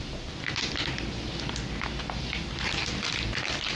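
Plastic wrapper of a snack bar crinkling in the hand while the bar is bitten and chewed: scattered small crackles and clicks, busier in the second half.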